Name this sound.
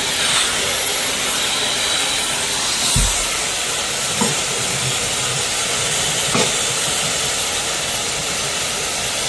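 hair dryer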